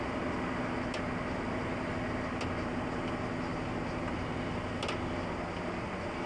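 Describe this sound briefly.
Car driving noise: a steady rumble of engine and tyres.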